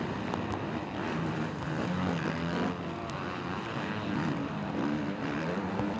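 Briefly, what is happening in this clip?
Several motocross bikes racing on a dirt track, their engines overlapping and rising and falling in pitch as the riders rev and shift.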